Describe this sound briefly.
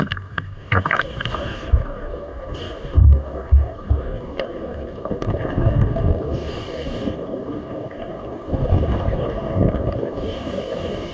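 Scuba regulator breathing heard underwater through the camera housing.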